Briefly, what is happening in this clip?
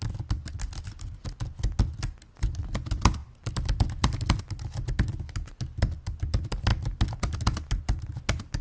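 Fast, continuous typing on a laptop keyboard: a dense run of key clicks.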